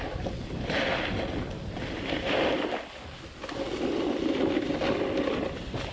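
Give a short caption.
Snowboard scraping and carving across packed snow in a series of turns.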